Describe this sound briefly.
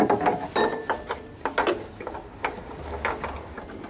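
Irregular metallic clicks and clacks of hand tools and car parts being handled.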